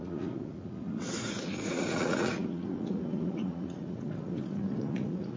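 Instant ramen noodles slurped up off chopsticks: one noisy slurp lasting about a second and a half, starting about a second in, followed by faint scattered clicks.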